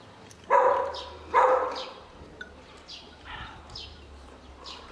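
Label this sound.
dog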